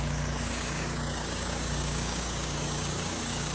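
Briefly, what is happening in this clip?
Whisper Wash Maxima 36-inch surface cleaner running on concrete: its spinning spray jets make a continuous hiss over the steady running of the pressure washer's engine.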